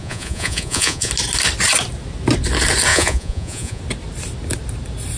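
Thin clear CPP plastic photocard sleeves crinkling and rustling in the hands as they are taken out of their small cardboard box and a photocard is slid into one. A cluster of sharp crinkles comes between about a half and three seconds in, then softer handling.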